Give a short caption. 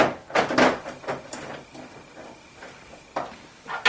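Clicks, scrapes and rattles of metal TV-mount hardware being handled: a steel bracket arm and bolts knocking against the back of a television as the bolts are set in loosely by hand.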